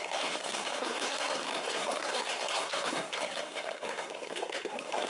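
Inflated 260 latex twisting balloons rubbing and squeaking against each other as a yellow balloon leg is pushed in between white balloon bubbles: an irregular run of short crackles and squeaks.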